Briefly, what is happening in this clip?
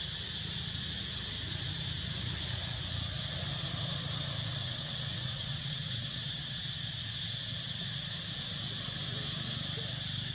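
Steady high-pitched chorus of insects droning over a low background hum.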